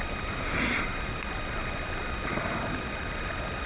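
Steady low rumble of river water and air moving around a drifting kayak, picked up by a camera at its bow. There is a click at the start and a short breathy hiss about a second in.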